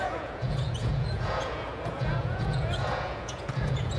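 Live basketball game sound in an arena: a ball being dribbled on the hardwood court, with occasional sneaker squeaks over a steady crowd murmur.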